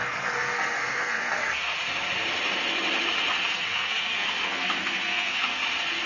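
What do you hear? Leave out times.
Motor-driven two-turntable drawing machine running, a steady mechanical whir from its rotating discs and linkage.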